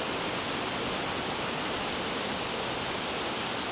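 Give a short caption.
Waterfall and rocky river rapids below it, water rushing loudly and steadily.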